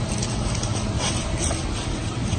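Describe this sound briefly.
A Dalmatian puppy rustling through clumps of grass and digging in the dirt.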